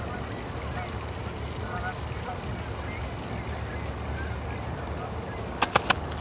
Green Bay, WI, USA - Icy Fox River Trail
Sounds underfoot as we walk across melting ice and snow down the Fox River Trail. Lake Michigan gulls have come to the thawing river, looking for food. Recorded with the mighty and handy Sony PCM-D50 with built in mics.
Wisconsin, United States of America, 17 March 2013